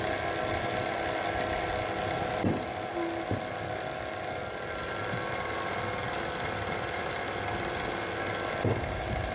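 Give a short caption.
KitchenAid tilt-head stand mixer running steadily, beating cake batter while flour and the red milk mixture are poured in. A few sharp knocks of metal against the steel mixing bowl.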